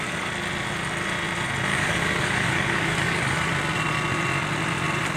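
A vehicle engine running steadily while under way on a rough road, with the engine and road noise growing gradually louder.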